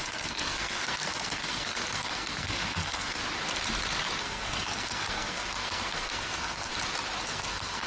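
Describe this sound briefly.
HO scale model trains running over the track and truss bridge.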